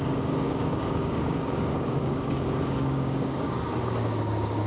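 Helicopter engine and rotor running on the ground, a steady hum heard from inside the cabin. The pitch of the hum steps slightly lower about four seconds in.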